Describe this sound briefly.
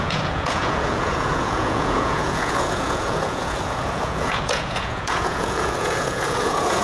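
Skateboard wheels rolling over stone paving, broken by sharp clacks of tail pops, landings and the board striking granite ledges, repeated over several tricks. There are longer stretches of scraping as the board slides along the ledges.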